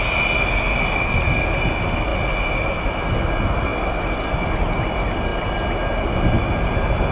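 Fighter jet engine's steady high whine over a rushing noise, slowly fading away.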